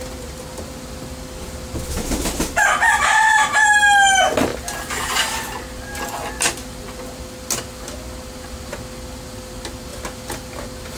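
A rooster crows once, a call of about two seconds that falls in pitch at its end. A few sharp clicks come from handling the opened printer's parts, over a faint steady hum.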